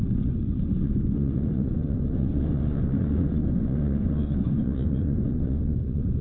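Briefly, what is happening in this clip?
Steady low rumble of a fishing boat's motor under way while trolling, mixed with wind buffeting the microphone.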